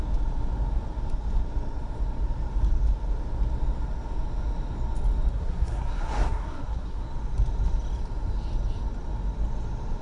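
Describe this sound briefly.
Steady low road and engine rumble of a car driving, heard from inside the cabin.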